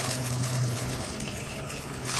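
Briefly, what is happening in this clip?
Shark upright vacuum cleaner running over carpet.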